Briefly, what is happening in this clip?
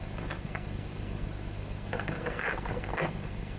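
Portable cassette recorder being loaded and worked by hand: a rustle of handling.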